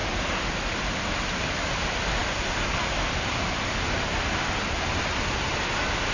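Steady rushing of a tall waterfall, an even wash of falling water with no breaks or changes.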